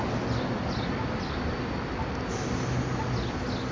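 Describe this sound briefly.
Electric light rail train running.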